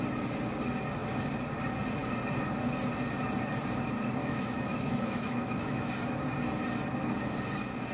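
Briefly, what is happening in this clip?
DoAll vertical bandsaw cutting an aluminium plate: a steady run with an even metallic whine and rasp of the blade in the cut.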